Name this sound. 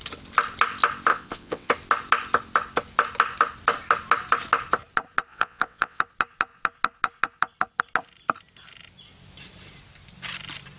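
knife chopping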